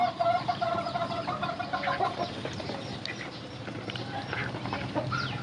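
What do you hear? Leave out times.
Chickens clucking.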